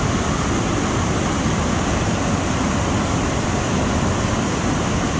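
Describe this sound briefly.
Waterfall pouring over rock into a plunge pool: a loud, steady rush of falling water.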